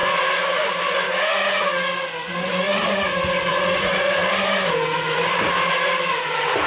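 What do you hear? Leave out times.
Racing quadcopter's four T-Motor F40 II 2600kv brushless motors spinning triple-blade 5-inch props in a hover.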